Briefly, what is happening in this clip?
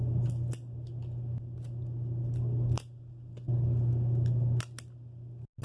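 Clear sticky tape being pulled, peeled and handled in the fingers, giving many short crackling clicks, over a steady low hum.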